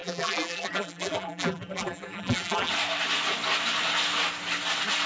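Tap water running into a plastic colander of beans being rinsed in a stainless steel sink, with a few knocks and rattles of the beans and colander in the first three seconds, then a steady rush of water.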